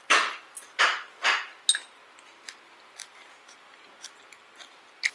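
Close-up crunchy chewing of minari pancake (minari-jeon): three loud crunches about half a second apart in the first two seconds, then faint mouth clicks and light taps.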